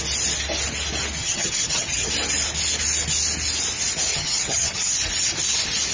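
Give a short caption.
Hand sanding of a refrigerator's primed sheet-metal panel with a small sanding pad: repeated back-and-forth rubbing strokes, a steady scratchy hiss. This is the final sanding of the primer before the paint goes on.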